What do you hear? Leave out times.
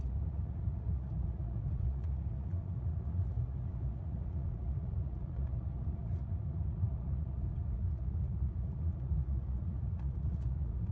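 Car driving, heard from inside the cabin: a steady low drone of engine and tyre road noise, with a few faint clicks now and then.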